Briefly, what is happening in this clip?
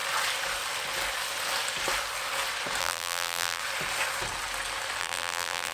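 Chicken and vegetables in sauce sizzling in a wok while being stirred and tossed with a wooden spatula, with a steady sizzle and a few scattered knocks and scrapes of the spatula against the wok.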